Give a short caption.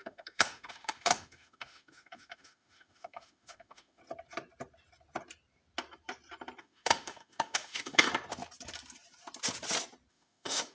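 Hard plastic clicks, rattles and scrapes as a plastic LED torch is taken apart by hand.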